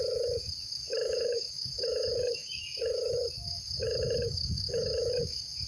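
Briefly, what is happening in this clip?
Forest ambience.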